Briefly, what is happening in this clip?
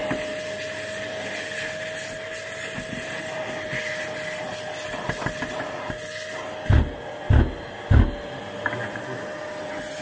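Shop vacuum running with a steady whine as its crevice nozzle sucks sawdust off a CNC router table.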